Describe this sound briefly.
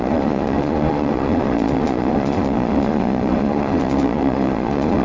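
Sanriku Railway diesel railcar running steadily, heard from inside the car: a constant engine and running drone with wheels on the rails and faint clicks from the track.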